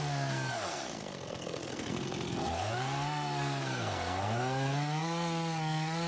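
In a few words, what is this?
chainsaw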